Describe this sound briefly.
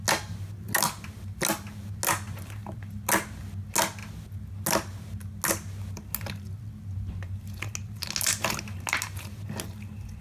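Clicky slime being poked and squeezed by fingers, giving sharp clicks and pops as trapped air pockets burst.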